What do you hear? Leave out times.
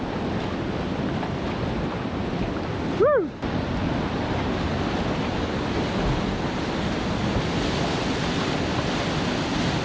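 Whitewater rapid rushing and churning around a kayak, a steady loud roar of water close to the microphone.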